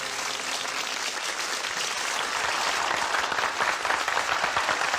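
Studio audience applauding, the clapping growing fuller and louder after the first couple of seconds.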